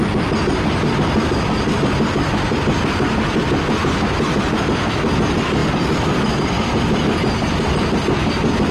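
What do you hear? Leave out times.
Loaded coal freight wagons rolling past at close range: a steady rumble and clatter of steel wheels on the rails that holds at an even level throughout.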